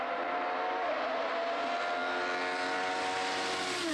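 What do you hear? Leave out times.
Race car engines running hard uphill, one car after another: high-pitched engine notes climb and drop sharply at each gear change.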